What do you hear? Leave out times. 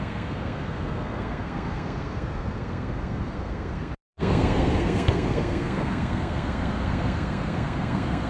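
Steady rushing roar of water pouring from a dam's outlet.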